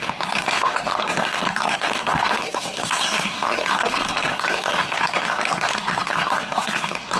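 Wooden craft stick stirring thick paint-pouring medium in a clear plastic cup: a rapid, irregular run of clicks and scrapes as the stick knocks and drags against the cup's wall.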